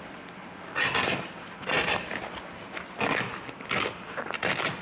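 Old convertible soft top being peeled and torn away from its frame by hand: a series of short, irregular crackling rips, about five, a second or so apart.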